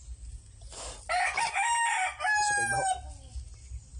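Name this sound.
rooster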